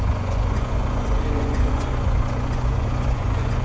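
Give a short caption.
BMW R1250GS's boxer-twin engine running steadily as the motorcycle rides along a dirt forest track.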